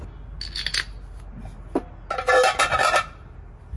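Metal tools and hardware handled with a light clatter, then a harsh metallic sound of about a second, holding several steady pitches, about two and a half seconds in.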